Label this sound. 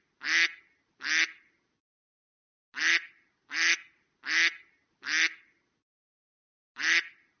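duck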